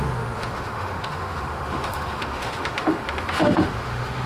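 Ford F-150 hood being lowered and pressed shut: a few light clicks, then a louder clunk about three and a half seconds in as it latches.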